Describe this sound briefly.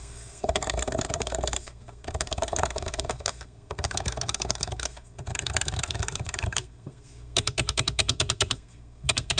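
Keystrokes on a Leopold FC660C's Topre capacitive rubber-dome switches.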